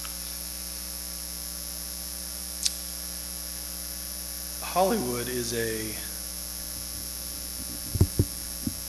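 Steady electrical mains hum, a low drone with several higher overtones. A few words of speech break in about four and a half seconds in, and a few short knocks come near the end.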